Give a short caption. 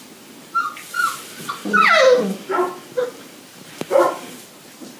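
Five-week-old Old English Sheepdog puppies yipping and giving little barks as they wrestle.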